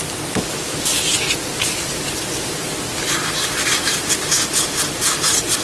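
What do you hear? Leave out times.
Trading cards handled and leafed through by hand: faint rustling and light card-edge ticks and scrapes, with two sharper taps.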